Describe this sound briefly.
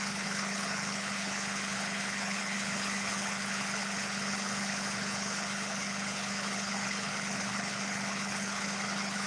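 Craftsman 5 hp chipper shredder's small engine running steadily at constant speed, a continuous even hum with no rise or fall in pitch.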